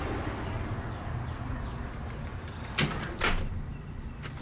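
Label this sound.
machinery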